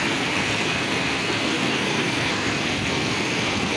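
Hogenakkal Falls on the Kaveri River: white water cascading over rock ledges in a loud, steady rush.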